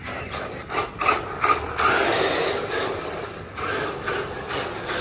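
Battery-powered radio-controlled model car driving, its electric motor and gears giving a rasping, ratchety whir. It is loudest about two to three seconds in, eases briefly near four seconds, then picks up again as the throttle is worked.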